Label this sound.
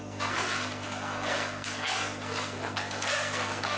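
balloon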